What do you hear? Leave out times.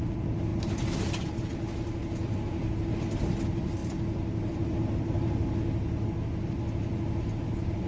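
Semi truck's diesel engine and road noise heard inside the cab while cruising on the highway: a steady low drone with a hum holding one pitch.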